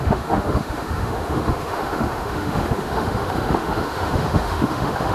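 Wind buffeting the microphone on a moving motorcycle, a low, uneven rumble with the bike's engine and road noise underneath.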